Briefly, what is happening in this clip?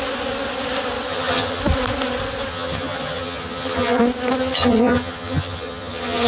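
Honeybee colony buzzing at an open hive.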